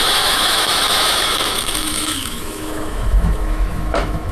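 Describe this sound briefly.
Hiss of air and vapor drawn through an EHPro Big Bear RDTA dual-coil rebuildable atomizer.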